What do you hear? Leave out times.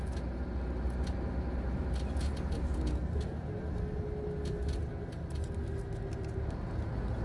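Scania N94UD Omnidekka double-decker bus with ZF gearbox driving, heard from inside the passenger saloon: a loud, steady low engine drone with scattered clicks and rattles.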